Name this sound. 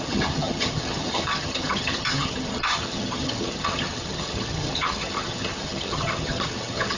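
dog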